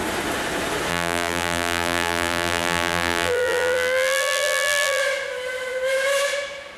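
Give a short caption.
Rumbling noise of a passing train.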